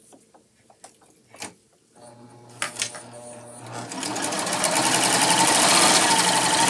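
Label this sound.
serger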